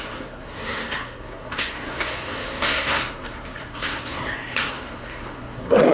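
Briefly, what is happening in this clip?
Handling noises as a black adhesive letter insert is readied for the tailgate: a string of short rustles and scrapes.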